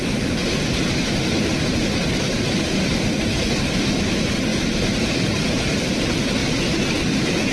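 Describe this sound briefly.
Steady wind noise on the microphone: a low, fluttering rumble with a hiss above it.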